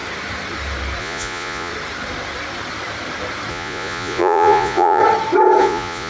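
A dog barking three times in quick succession, a little over halfway through.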